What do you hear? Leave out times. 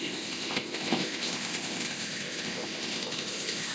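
ConCor/Rivarossi 4-6-2 Pacific model locomotive running on its track: a steady whir of the small motor and gearing with wheels on the rails, with a few faint clicks.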